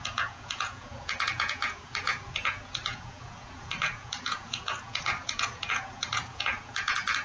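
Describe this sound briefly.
Computer keyboard keys tapped in quick runs of several clicks, with short pauses between the runs, as a login ID is entered letter by letter on an on-screen keyboard.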